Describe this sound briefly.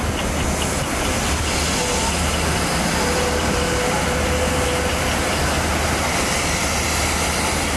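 Airbus A350-1000's Rolls-Royce Trent XWB jet engines heard from a distance as the airliner decelerates down the runway after landing: a steady rushing noise over a low hum.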